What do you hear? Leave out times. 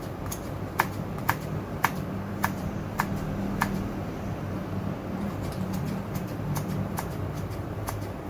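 Scissors snipping steamed carrots into small pieces on a plate.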